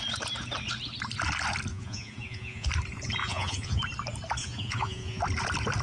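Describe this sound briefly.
Shallow creek water sloshing and splashing in several separate swishes as a hand works a wooden hatchet handle under the surface, with birds chirping faintly between them.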